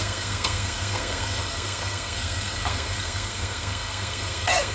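Sliced vegetables (yam, carrot, green beans, raw plantain) sizzling gently in coconut oil in a pot, with a few small clicks. A sharper clink comes near the end.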